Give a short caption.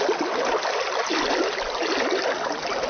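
Fast-flowing river current rushing and churning past the bank in a steady wash, with a few short high chirps over it.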